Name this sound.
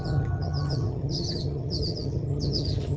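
bird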